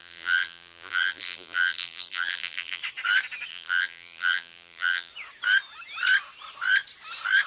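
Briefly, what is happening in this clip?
Keel-billed toucan calling.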